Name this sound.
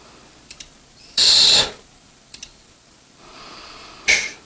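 computer mouse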